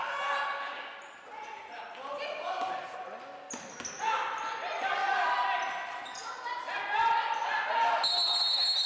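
Gymnasium basketball game: players and spectators calling out, with the ball bouncing on the hardwood floor. Near the end a referee's whistle blows one long, high blast, the loudest sound here.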